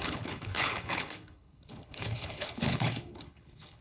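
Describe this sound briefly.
Costume jewellery handled and sorted: metal chains, a rhinestone necklace and beads jingling and clinking.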